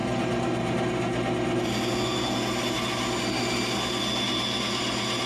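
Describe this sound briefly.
Benchtop band saw running steadily, its blade cutting a cedar board.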